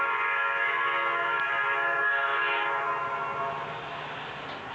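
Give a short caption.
Multi-chime locomotive air horn sounding a chord of several notes at once.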